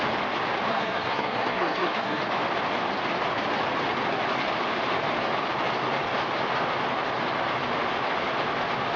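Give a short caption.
Flash-flood water rushing past in a steady, loud, unbroken rush.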